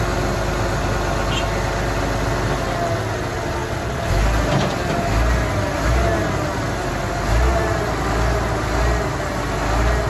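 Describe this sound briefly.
Heavy diesel truck engine idling steadily.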